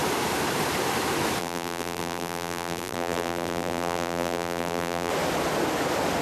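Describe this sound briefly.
Small stream rushing and splashing over boulders in little cascades, a steady rush of water.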